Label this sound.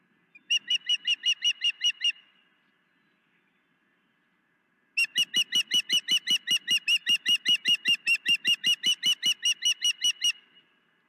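osprey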